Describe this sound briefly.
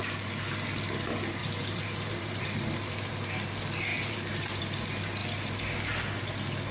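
Hot oil sizzling steadily as food fries in a pan.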